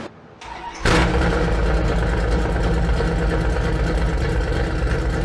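Mopar 408 stroker small-block V8 starting up about a second in with a loud first burst, then running steadily with a deep, fast-pulsing exhaust note. This is its first start in the truck after exhaust and vacuum leak repairs.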